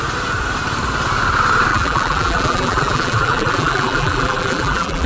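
Bajaj Dominar motorcycle's single-cylinder engine running steadily at low road speed, heard from the rider's seat.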